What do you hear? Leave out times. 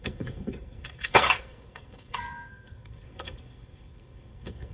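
Metal tongs clinking and knocking against a fire brazier and metal cookware.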